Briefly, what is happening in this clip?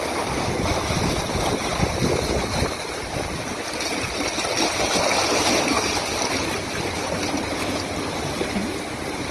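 Small ocean waves washing and splashing around shoreline rocks as a steady rush of surf.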